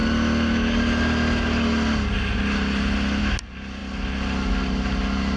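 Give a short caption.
Snorkelled ATV engine running steadily while riding a dirt trail, a constant pitched drone.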